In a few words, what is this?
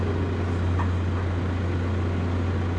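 reversing alarm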